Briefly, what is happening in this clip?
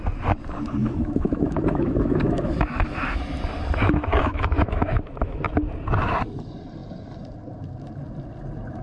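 Scuba regulator exhaust bubbles bubbling and crackling past an underwater camera.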